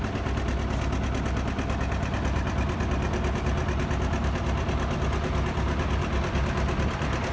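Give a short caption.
A 1952 John Deere Model R's two-cylinder diesel engine working hard under load as the tractor pulls a sled, its exhaust a rapid, even beat.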